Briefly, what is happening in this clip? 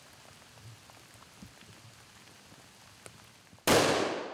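Light rain patter.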